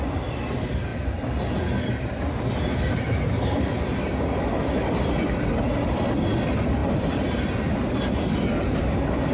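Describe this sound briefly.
Freight train's covered hopper cars and a tank car rolling past close by.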